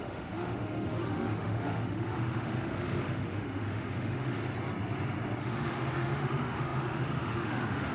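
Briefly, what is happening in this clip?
A pack of dirt-track race cars running at racing speed around the oval, engines continuously loud and rising and falling as the cars pass.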